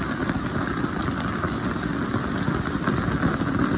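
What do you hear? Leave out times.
Heavy rain falling steadily, a dense patter of drops hitting the ground and nearby surfaces.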